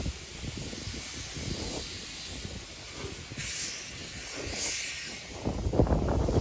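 Queensland Railways C17-class steam locomotive 974 hauling its train, heard from a passenger coach: a steady hiss of steam with two brief sharper hisses in the middle, and a louder rough low rumble from about six seconds in.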